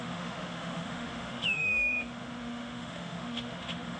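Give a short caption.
Red-winged blackbird calling.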